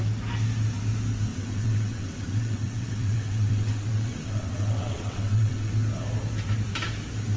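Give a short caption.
Car service workshop under a lifted car: a steady low hum, with scattered sharp clicks and clinks of hand tools and parts as a mechanic works at an access opening in the car's undertray.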